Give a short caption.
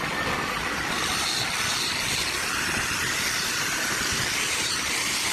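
Steady noise of woodworking power tools running, with no clear start or stop.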